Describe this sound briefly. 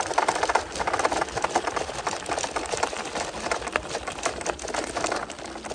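Folding e-bike rolling over a loose gravel track: a dense, irregular crackle of tyres on stones.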